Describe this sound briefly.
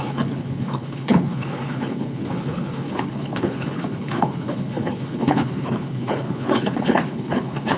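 Light, irregular metallic clicking and ticking from a blade bolt and its washers being threaded by hand into a mower deck spindle, the washers and bolt knocking against the blade as they turn.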